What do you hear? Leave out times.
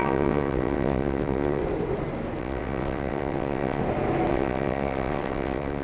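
City street traffic noise.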